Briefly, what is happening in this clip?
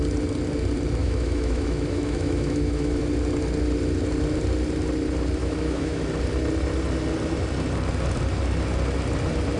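Motorcycle engine droning steadily at cruising speed, with wind and road noise.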